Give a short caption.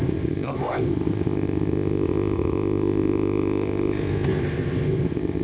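Engine of a Honda Big Red ATV running under way on a gravel road.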